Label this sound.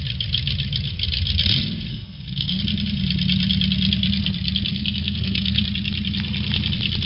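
V8 engine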